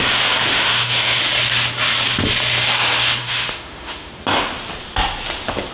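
Steady rubbing on wood for about four seconds, then three or four sharp knocks.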